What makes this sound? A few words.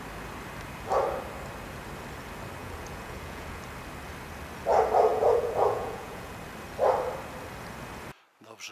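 dog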